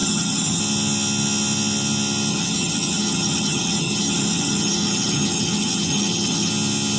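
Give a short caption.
CR318 PRO common rail injector test bench running a test: its electric pump drive and high-pressure pump hold the injector at 100 MPa, making a steady hum with many whining tones.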